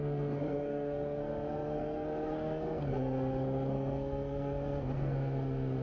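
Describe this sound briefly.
Honda CBR1000RR-R Fireblade SP's inline-four engine heard from on board the moving bike. Its pitch rises and falls as the throttle is opened and rolled off.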